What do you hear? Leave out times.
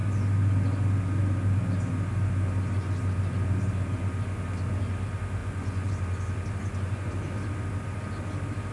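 Steady low rumble that slowly fades away.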